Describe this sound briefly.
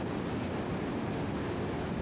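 Ocean surf running continuously as large waves of 8 to 12 feet break and wash through, with wind buffeting the microphone.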